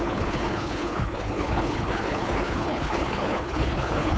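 Thick, milk-based egg korma gravy bubbling and sizzling steadily in a pan at a boil, with a steady low hum underneath.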